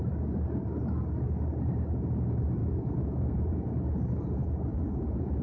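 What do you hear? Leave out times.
Bombardier Dash 8-100 twin turboprop in cruise or descent, heard inside the passenger cabin: a loud, steady propeller and engine drone, a low hum with steady tones under a rushing noise.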